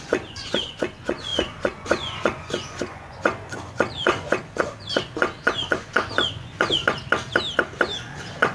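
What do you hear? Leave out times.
Cleaver chopping peeled garlic on a thick wooden chopping block.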